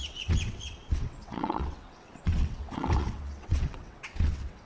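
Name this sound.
roar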